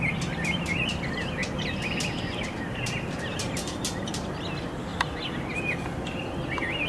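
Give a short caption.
Several small songbirds chirping and twittering in short, quick, jumbled notes over a steady background hiss, with scattered sharp high ticks.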